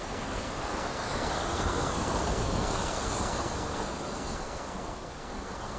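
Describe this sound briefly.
Ocean surf surging and breaking against rocks.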